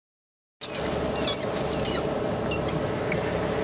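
A few short, high-pitched squeaks from a small animal, each falling in pitch, the loudest two about a second and a half and two seconds in, over a steady low hum that starts just under a second in.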